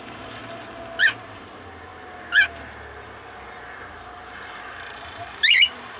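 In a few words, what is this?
cockatiel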